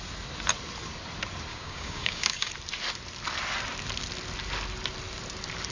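Pepsi in a plastic bottle fizzing and crackling as a purple mixture of potassium permanganate, hydrogen peroxide and baking soda is poured in and reacts. The fizz turns into a hissing rush about three and a half seconds in as foam gushes out over the neck. A few sharp clicks sound earlier.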